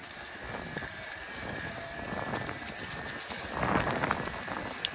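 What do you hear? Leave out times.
A Specialized Turbo Vado e-bike being ridden on pavement: a steady rush of wind and rolling noise, with scattered clicks and rattles from the bike.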